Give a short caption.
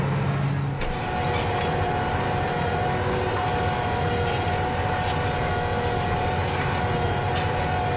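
John Deere 8270R tractor's six-cylinder diesel engine running steadily under load while it pulls a subsoiler, first as a low drone inside the cab.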